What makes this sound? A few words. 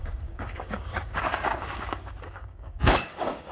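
pistol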